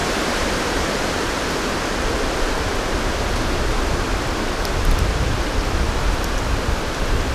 summer afternoon with strong and hot winds
29 July 2013, ~19:00